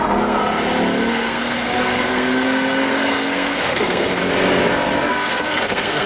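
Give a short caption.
Nissan R32 Skyline's turbocharged RB20DET straight-six driven hard on track. The engine note climbs and falls, with sharp breaks at the gear changes.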